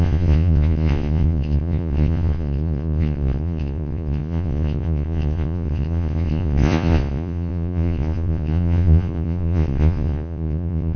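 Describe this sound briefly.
Car cabin road noise: a steady low rumble of engine and tyres on a paved road, heard from inside the moving car.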